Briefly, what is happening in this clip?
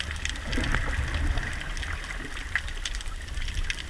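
Underwater ambience picked up by a submerged camera: a steady, muffled low rumble of moving water with a few low swells and many scattered sharp clicks and crackles.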